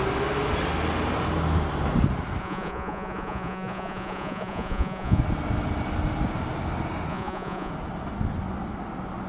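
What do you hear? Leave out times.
Street traffic noise at night: a steady low hum.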